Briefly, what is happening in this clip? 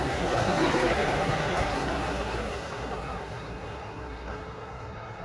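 Two Metra diesel locomotives hauling an express commuter train through a station without stopping. The engines' rumble builds.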